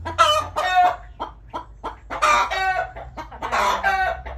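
Chickens calling: a run of loud, pitched calls, each under a second long and about a second apart.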